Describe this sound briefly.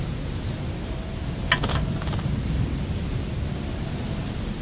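A steady high-pitched insect trill runs throughout.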